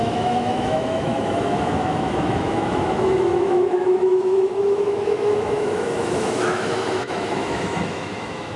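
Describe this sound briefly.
JR Central 313 series electric train pulling out of the station: its VVVF inverter and traction motors give a whine of several tones climbing together in pitch as it accelerates past.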